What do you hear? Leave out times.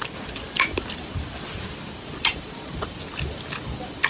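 Mouth sounds of eating a Warheads sour hard candy.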